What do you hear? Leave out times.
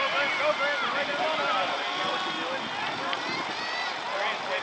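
Overlapping, indistinct voices of young players and people on the sideline, calling and chattering across the field, with no clear words.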